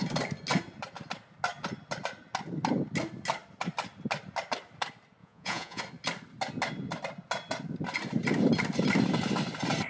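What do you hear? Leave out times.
Junk percussion ensemble improvising together: sticks beating plastic buckets, PVC pipes, a cardboard box and metal tubs in a dense, busy groove.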